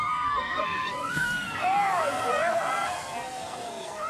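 Several people screaming and shrieking together, their long high screams overlapping, as they ride one sled down a snowy hill.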